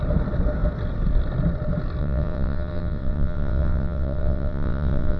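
Motorcycle riding at road speed: wind rushing over the camera microphone mixed with engine noise, with a steady hum under it.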